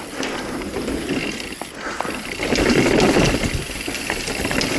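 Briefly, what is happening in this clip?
Mountain bike ridden down a dirt trail: tyres running over dirt and rock, with the chain and frame rattling over the bumps.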